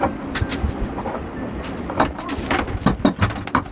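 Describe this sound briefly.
Irregular metal clicks, knocks and scraping as a flat steel strip is set into a lever-operated hand bending jig and bent.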